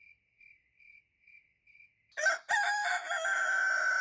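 Cricket chirping in a steady pulse, about two or three chirps a second, then a rooster crowing loudly from a little past halfway, one long crow that runs to the end.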